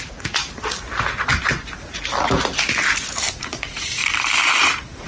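Small plastic drill bag crinkling, with square resin diamond-painting drills clicking and rattling as leftovers are tipped into the nearly full bag. There is a short hiss about four seconds in, then scattered clicks.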